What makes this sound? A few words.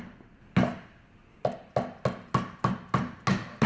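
mallet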